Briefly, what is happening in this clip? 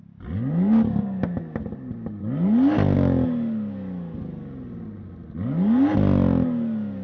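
BMW M2's turbocharged straight-six through a Dinan Free Flow exhaust with the stock resonator, standing still and being revved.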